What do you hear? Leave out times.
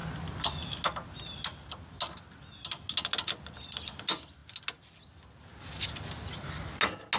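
Ratchet wrench clicking as the front wheel hub's mounting bolts are tightened by hand, short of a torque wrench.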